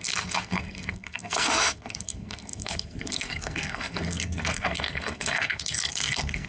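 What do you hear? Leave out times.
Close-miked eating of bacon mac and cheese spaghetti: the noodles are slurped and chewed with wet mouth clicks, and several sharper, louder slurps stand out.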